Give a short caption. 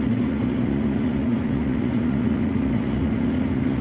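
Diesel engine of a heavy dump truck running with a steady drone as the truck drives across a dirt site.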